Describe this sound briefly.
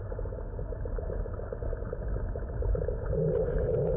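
Sustained, moaning drone tones that hold steady.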